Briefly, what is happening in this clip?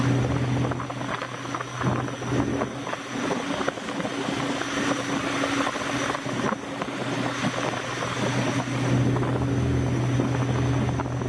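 Kvaerner Fjellstrand 35 m Foilcat hydrofoil catamaran running at about 34 knots on its gas turbines.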